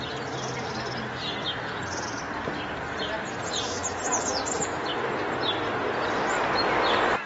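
Small songbirds chirping and trilling over a steady outdoor background rush; the rush swells near the end and then cuts off abruptly.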